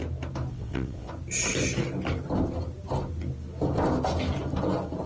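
Cap of a plastic water bottle being twisted on by hand, with light plastic clicks and crackles and a louder knock about three and a half seconds in. A short hiss about one and a half seconds in, over a steady low hum.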